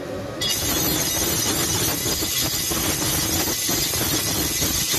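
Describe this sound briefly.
Iron meat cleaver blade being sharpened against a spinning grinding wheel: a loud, steady grinding hiss.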